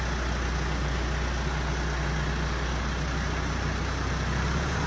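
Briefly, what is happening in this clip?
TYM 574 diesel tractor engine running.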